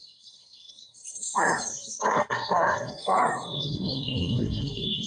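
Small garden songbirds chirping and twittering continuously in the background. About one and a half seconds in come several loud low bursts, then a rougher low rumble that lasts to the end and is louder than the birdsong.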